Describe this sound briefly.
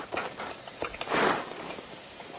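Chef's knife finely chopping red onion on a plastic cutting board: quick light taps of the blade on the board.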